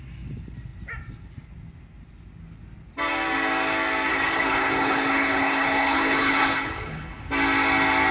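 Horn of an approaching EMD diesel freight locomotive, a loud multi-note chord: one long blast starting about two and a half seconds in, a brief dip, then a second long blast starting after the short break.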